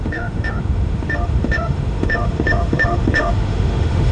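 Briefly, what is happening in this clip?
Telephone line audio of a touch-tone keypad dialing.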